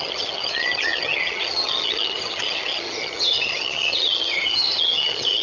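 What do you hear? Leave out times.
Forest ambience of many small birds chirping and twittering over a steady high insect trill.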